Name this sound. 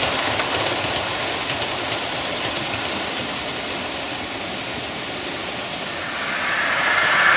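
model train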